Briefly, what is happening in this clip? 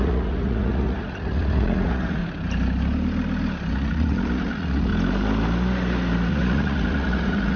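Land Rover Discovery's engine revving up and down as the 4x4 climbs over rock ledges, its pitch rising and falling repeatedly with the throttle.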